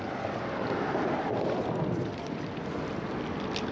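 Steady wind and moving-water noise, with a faint tick or two near the end.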